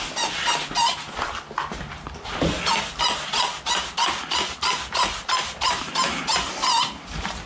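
Hand trigger spray bottle squirting liquid in quick repeated pulls, about three a second, with a short break around one to two seconds in.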